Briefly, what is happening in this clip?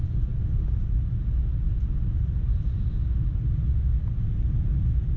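Steady low rumble of an ES2G Lastochka electric multiple unit running along the line, heard from inside the passenger car, with a faint steady hum beneath it.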